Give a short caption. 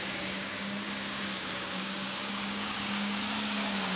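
Pro stock pulling tractor's turbocharged diesel engine working at full load during a pull.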